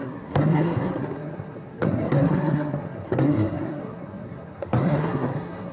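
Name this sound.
fireworks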